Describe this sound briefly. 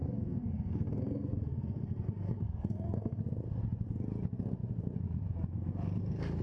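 Motorcycle engine running as the bike rides along a street, heard from the rider's own seat.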